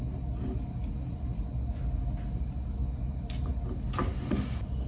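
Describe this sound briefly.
A small screwdriver working the screw terminals of a magnetic contactor.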